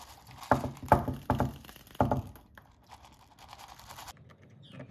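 Black peppercorns poured from a plastic tub into a pepper mill, rattling and clicking as they fall in, with a run of louder clicks about one to two seconds in, then fainter scattered ticks.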